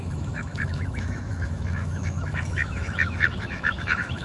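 Ducks and Canada geese calling as they feed: a run of short quacks and honks that grows busier and louder from about halfway through, over a steady low hum.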